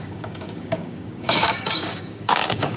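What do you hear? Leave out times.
Handling of drying-rack parts and packaging.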